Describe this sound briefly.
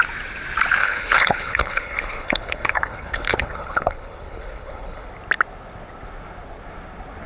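River water sloshing and gurgling, heard muffled through a submerged waterproof action-camera housing.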